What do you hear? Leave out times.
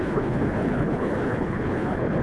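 Steady, loud noise of city road traffic, with cars and a bus close by, picked up by a camera riding among them on a bicycle.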